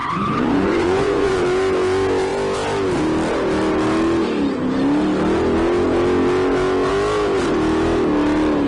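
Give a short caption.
Dodge Charger's Hemi V8 revving hard while its rear tyres spin and squeal in a smoky burnout and donuts.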